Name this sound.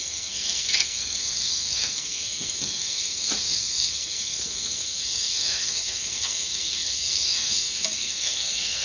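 insects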